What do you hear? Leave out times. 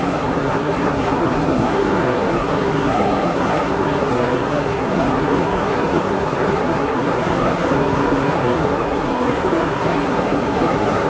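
Car driving, heard from inside the cabin: a steady engine hum and tyre-on-road noise.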